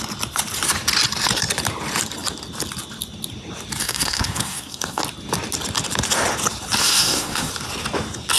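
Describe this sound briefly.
Paper and a thin clear plastic container handled close to the microphone: irregular rustling, crinkling and small clicks.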